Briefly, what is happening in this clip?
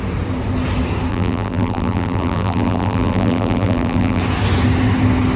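City street traffic.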